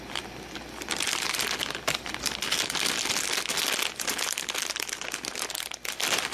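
Clear plastic zip-lock bag crinkling as hands handle it and open it. A dense run of crackles starts about a second in and dies away near the end.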